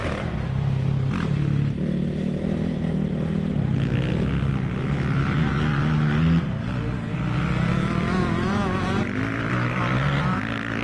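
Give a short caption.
Motocross dirt bike engines running hard and revving, their pitch rising and falling with the throttle.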